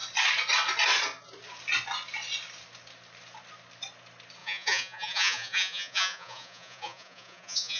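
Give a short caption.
Foil trading-card pack wrappers crinkling and tearing as packs are ripped open, with cards sliding and clicking against each other, in irregular clusters of crackly bursts.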